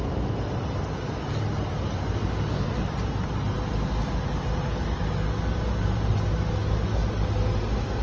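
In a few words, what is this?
bus engine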